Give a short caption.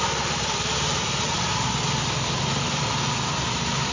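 Small diesel dump truck's engine labouring up a steep grade as it passes close by and pulls away, with motorcycle engines mixed in; a loud, steady engine noise.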